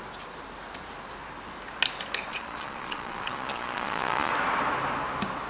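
A plastic power-steering fluid reservoir and its rubber hose being handled and fitted together: a few sharp clicks about one and a half seconds in, then a rubbing, rustling sound as the hose is worked on, with single clicks near the end.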